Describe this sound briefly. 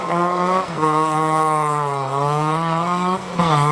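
Small hatchback rally car's engine pulling hard at high revs as it accelerates out of a hairpin.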